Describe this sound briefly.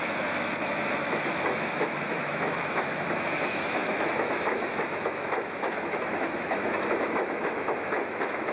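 InterCity 125 High Speed Train (Class 43 power cars with Mk3 coaches) running past, its wheels clicking rapidly over rail joints under a steady rumble.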